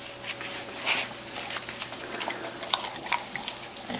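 A dog mouthing and chewing a hard homemade cheese-and-cornmeal dog biscuit taken from a hand: quiet, irregular clicks and crunches, thicker in the second half.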